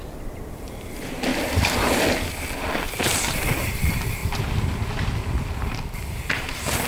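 Mountain bike tyres rolling over a loose gravel trail. The noise swells several times as riders pass close by.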